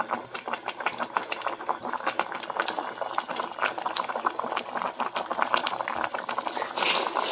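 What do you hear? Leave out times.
A pot of mắm kho, tilapia braised in fermented fish sauce, boiling hard.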